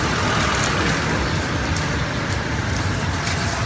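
Steady low rumble of street traffic noise, with a few faint clicks.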